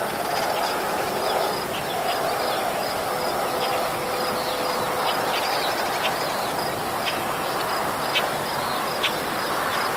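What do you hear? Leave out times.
Outdoor evening ambience.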